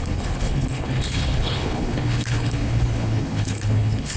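Paper worksheet being handled and a marker touching it: about five short rustles and taps over a steady low hum and a faint high whine.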